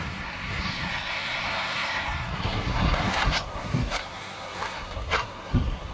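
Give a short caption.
Wind rumbling and buffeting on the microphone on an exposed volcanic slope, with a few footsteps crunching on loose cinder.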